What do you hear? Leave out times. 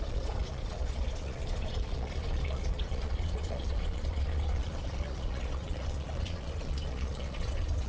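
Water trickling and dripping steadily, as into a garden basin, with a low rumble underneath.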